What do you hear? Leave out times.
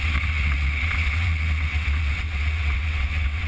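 KTM 990 Adventure's V-twin engine running steadily at cruising speed, heard from a camera mounted on the bike, mixed with constant wind and road noise.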